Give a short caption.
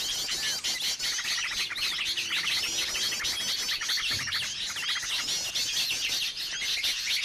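Dense, noisy chorus of many sooty-headed bulbuls (kutilang) calling and chattering over one another, a bird-trapping lure recording.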